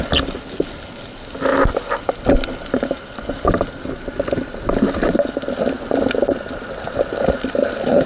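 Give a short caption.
Underwater sound from a spearfisher's camera: irregular muffled knocks and clicks from handling the speargun, spear and torch, a few of them sharper, over a low water hiss.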